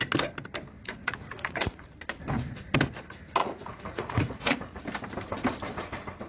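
A heavy chain rattling and clanking against the steel latch of a truck's side gate: an irregular run of metal clinks and knocks.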